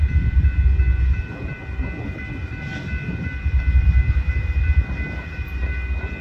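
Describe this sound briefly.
CSX GE AC44CW diesel-electric locomotives, V16 diesels working, approaching slowly at the head of a loaded coal train.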